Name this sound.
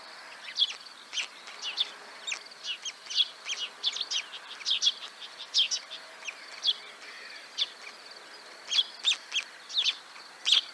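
songbird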